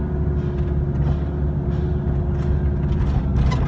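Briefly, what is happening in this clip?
Road traffic and engine rumble heard from inside a car moving slowly in congested traffic.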